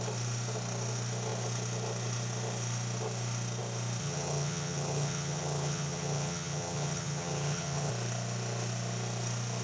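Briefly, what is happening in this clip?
Electric bench buffer running steadily with a low, even motor hum as a motorcycle brake caliper piston is held against its cloth buffing wheel with aluminium polish.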